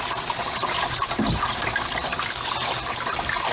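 Water trickling inside an AquaForte ATF-1 drum filter for a koi pond, a steady faint flow, with one soft bump a little before halfway.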